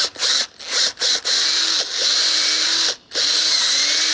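Cordless drill boring a pilot hole for a nail into a wooden post. It starts with a few short trigger bursts, then two longer runs with a brief stop about three seconds in, the motor pitch sagging and recovering as the bit bites into the wood.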